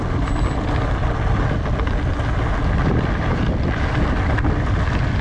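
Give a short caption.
Wind buffeting the microphone of a bike-mounted action camera, over mountain-bike tyres rolling on loose gravel on a fast descent. A few sharp clicks and knocks stand out from the steady noise.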